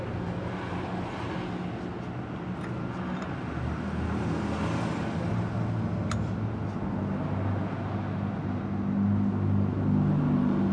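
Yamaha Mio Z scooter engine running with the CVT cover off, its note rising a little partway through and again near the end. One sharp click about six seconds in.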